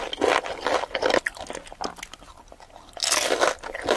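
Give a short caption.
Close-miked crunching and chewing of pani puri, the crisp fried hollow puri shells filled with potato, onion and chickpeas, bitten and chewed repeatedly.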